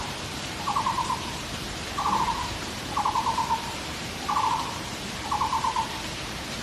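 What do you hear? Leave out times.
A bird calling over and over.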